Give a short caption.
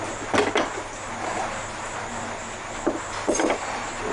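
Sharp plastic clicks and knocks as a power cord's plug is handled and pushed into the socket on the back of an electric sewing machine.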